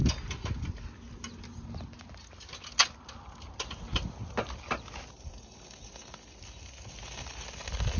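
Fire crackling in a portable fire pit under a stainless grill grate, with irregular sharp pops and clicks, the loudest about two and a half seconds in. A short low rumble comes at the very start and again near the end.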